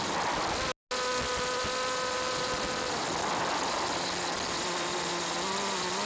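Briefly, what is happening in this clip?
Small nitro RC car engine running at a high, steady pitch, buried in heavy static hiss from a wireless camera link.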